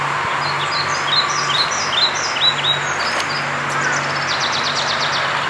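Outdoor ambience with a songbird calling: a run of short, quick chirps at about three a second, then a fast trill. A faint steady low hum runs underneath.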